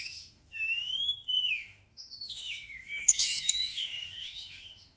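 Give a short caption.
Oriental magpie-robin singing.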